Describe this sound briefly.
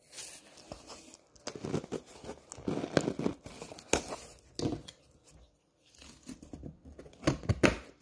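Cardboard shipping box being torn and pulled open by hand.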